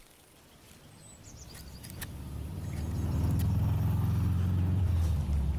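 Low engine rumble of an approaching motor vehicle, swelling up from near quiet over a few seconds and then holding. A bird chirps faintly about half a second in.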